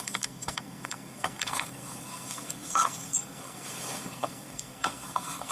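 A handful of light handling clicks and taps at irregular intervals, with a faint hiss around the middle.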